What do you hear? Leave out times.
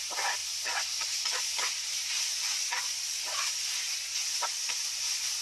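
Garlic and chilies frying in oil in a black frying pan, a metal spatula scraping and tapping the pan as it stirs.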